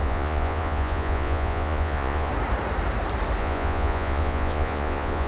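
Steady outdoor background noise: an even hiss over a constant low rumble, with no distinct bird calls.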